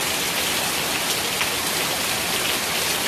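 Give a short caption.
Heavy, steady rain falling on trees and lawn, a dense even hiss.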